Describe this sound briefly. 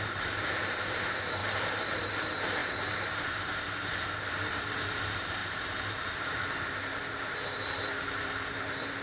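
A vehicle travelling at freeway speed: steady engine drone with road and wind noise.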